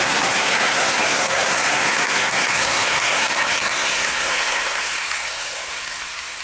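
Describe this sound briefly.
Congregation applauding, with a few voices calling out, fading steadily away to near silence.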